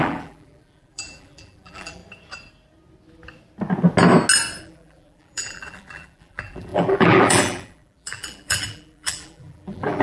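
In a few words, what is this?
spanners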